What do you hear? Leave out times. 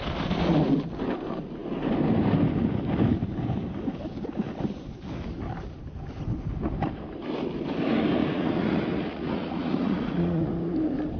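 Snowboard sliding and carving on groomed piste snow: a scraping hiss that swells and fades with each turn, with wind buffeting the microphone.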